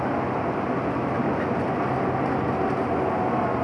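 Transit bus engine and road noise heard from inside the cabin as the bus drives along: a steady low drone.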